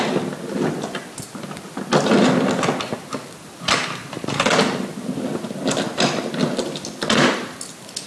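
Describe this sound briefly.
Wooden toy trains being pushed by hand along wooden track: intermittent rolling rattles and light clacks and knocks of wood on wood, in several short spurts with quiet gaps between.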